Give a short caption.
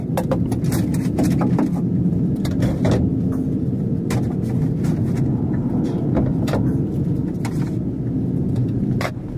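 Steady low hum with frequent short knocks, clicks and scrapes of hand work on the wooden wall framing.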